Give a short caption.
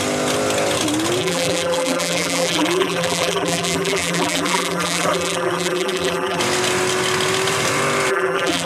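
Mud truck's engine run wide open through a mud pit.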